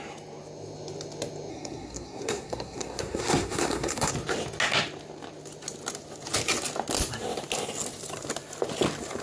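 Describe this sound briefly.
Cardboard toy box and its packaging being handled and opened by hand: irregular clicks, taps and rustles.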